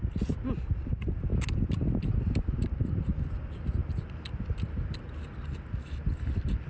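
Shellfish being eaten: scattered sharp clicks and cracks of shells, over a steady low rumble.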